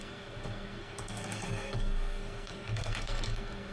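Typing on a computer keyboard: a few scattered keystrokes, then a quicker run of keys near the end.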